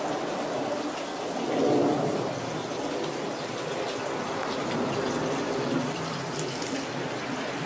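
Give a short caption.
Outdoor background noise.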